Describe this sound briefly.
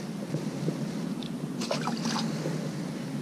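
Scattered small water splashes and clicks over a steady low wind-like hiss.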